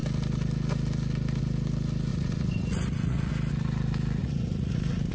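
Stick welding: the electrode's arc crackling and sizzling steadily as a bead is run along a steel cross piece, with a steady hum underneath.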